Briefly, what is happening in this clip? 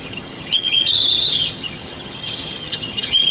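A chorus of small birds chirping and twittering: many quick, high, sweeping calls coming in short bursts, one after another.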